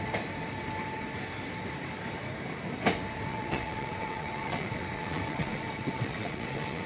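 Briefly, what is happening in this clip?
Passenger train coach's wheels clicking irregularly over rail joints and points, heard from an open coach doorway.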